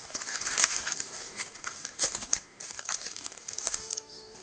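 Plastic packet around the kit's cleaning cloth crinkling with irregular sharp crackles as it is handled and opened.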